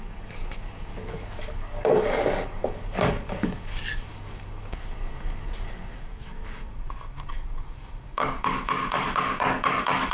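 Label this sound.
hammer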